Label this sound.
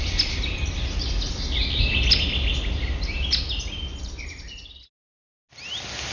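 bird nestlings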